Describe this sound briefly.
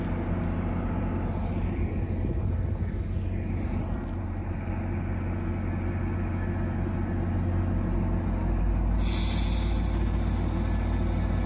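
MBTA commuter train led by a GP40MC diesel locomotive arriving at a station.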